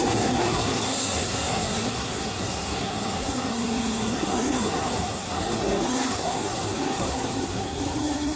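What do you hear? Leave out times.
Keihan 6000-series electric train pulling out of the station.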